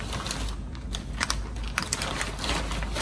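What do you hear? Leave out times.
A long slicing knife sawing through the crisp, crusty bark of a smoked brisket: a run of small irregular crackles and crunches, with the butcher paper under the meat crinkling.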